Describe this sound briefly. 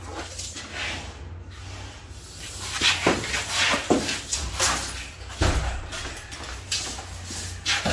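Irregular scrapes and knocks of building work, such as cement sheets and tools being handled, over a steady low hum.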